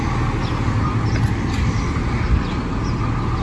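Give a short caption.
Garbage truck engine running steadily at a distance, a low rumble.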